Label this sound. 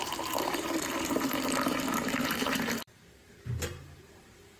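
boiling water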